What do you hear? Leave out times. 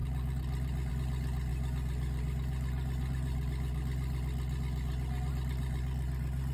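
The speedboat's MerCruiser sterndrive engine idling steadily on its trailer, out of the water, kept cool by a garden hose feeding the outdrive.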